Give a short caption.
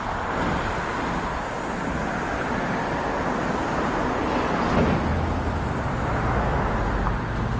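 City street traffic: cars passing with a continuous rumble.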